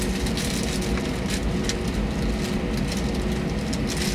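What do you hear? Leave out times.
Cabin noise inside a Jetstar Airbus A320 moving along the runway on the ground: steady jet engine sound with a low rumble from the wheels and a constant hum.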